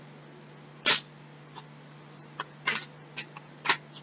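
Oracle cards being handled: one sharp click about a second in, then several softer clicks and short rustles, over a faint steady hum.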